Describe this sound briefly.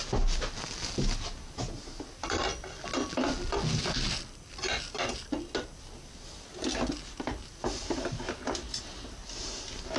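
Irregular metallic clinks, clacks and knocks of hand tools and motorcycle parts being handled. There are short clusters of clatter and a few sharp single clacks.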